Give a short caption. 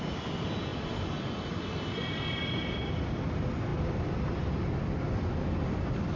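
Airbus A320-family airliner's twin jet engines running at high power on the takeoff roll.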